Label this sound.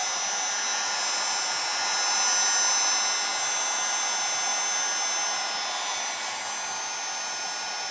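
heat gun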